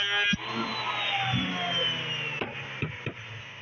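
Electric hand planer (Hyundai) shaving a wooden board, its motor whining under load, then cut off about half a second in and winding down with a steadily falling whine. A few sharp knocks near the end, as the board is handled.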